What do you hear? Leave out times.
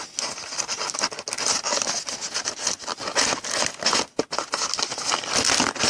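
Hands handling a cardboard trading-card box and the gold foil card packs inside it: irregular rustling, crinkling and small clicks of packaging, louder in a few stretches.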